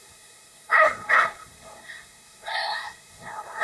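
A dog gives two sharp barks about a second in. A fainter, drawn-out fox bark answers, and the dog barks loudly again near the end.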